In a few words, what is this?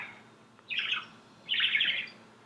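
bird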